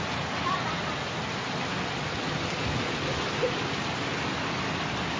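Heavy rain pouring down steadily, with runoff streaming off a corrugated roof edge and splashing on the ground.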